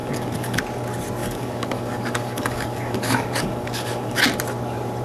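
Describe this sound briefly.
Unpacking a stack of clear plastic pantry bins: light clicks and knocks of plastic on plastic, scissors snipping the tie, and cardboard label sleeves rustling as they are pulled off. A few short, louder scrapes stand out over a steady low hum.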